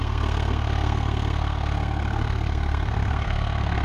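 Swaraj 855 tractor's three-cylinder diesel engine running steadily, a strong, even low drone.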